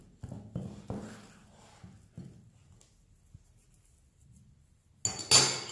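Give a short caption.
Metal fork tapping and scraping in a glass mixing bowl of flour and egg.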